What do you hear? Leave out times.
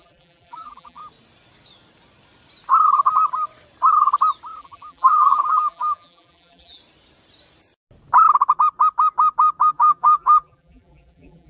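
Zebra doves (perkutut) cooing back and forth: short phrases of rapid, pulsed coos repeat one after another with brief pauses, as several birds answer one another.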